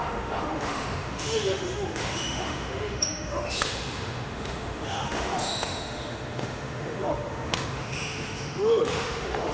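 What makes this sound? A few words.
badminton racket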